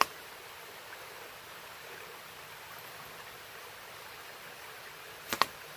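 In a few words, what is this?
blowgun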